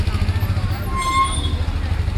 Saundatti, Near Khadi Kendra, Between temple and market
India, Karnataka, Temple, Market, cow, Bell, Binaural
Saundatti, Karnataka, India